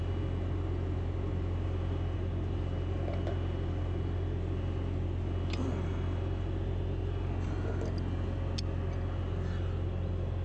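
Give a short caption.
Skid-steer loader's engine idling steadily, a constant low drone.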